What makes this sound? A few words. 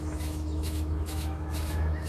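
pottery rib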